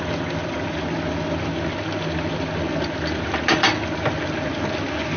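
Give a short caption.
Sauce bubbling steadily in a frying pan of simmering daikon and pork, over a constant hum.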